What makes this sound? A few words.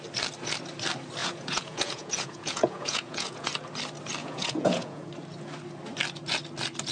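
fish scaling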